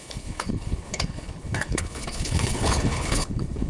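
Stunt scooter riding on a concrete ramp: wheels rolling with a low rumble, broken by several sharp clacks of the scooter landing and hitting the concrete, with wind rumbling on the microphone.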